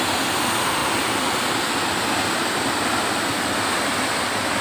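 Steady rush of water pouring out through canal sluice gates and churning into fast white water below.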